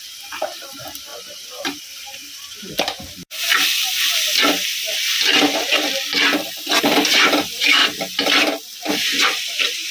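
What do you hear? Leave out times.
A spatula stirring and scraping shredded vegetables frying in a hot metal wok, with a sizzle underneath.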